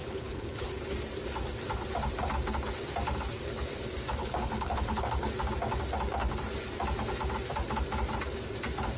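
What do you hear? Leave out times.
Wooden chopsticks stirring and scraping leftover stir-fried vegetables and rice in a frying pan over a gas flame, with a light steady sizzle and clusters of small clicks.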